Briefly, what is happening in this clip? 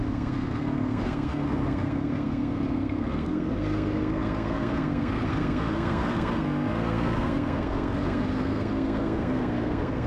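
Single-cylinder four-stroke dual-sport motorcycle running under way on a trail ride, loud and continuous, its engine pitch rising and falling as the throttle opens and closes through the gears.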